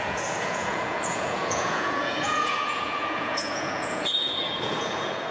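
Basketball game noise in a large, echoing sports hall: players' voices and ball bounces, then a referee's whistle blown in one long steady blast about four seconds in.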